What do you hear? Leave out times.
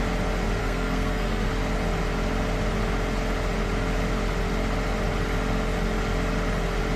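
360-horsepower diesel engine of a MAN truck carrying a Schwing Stetter S36X concrete pump, running steadily.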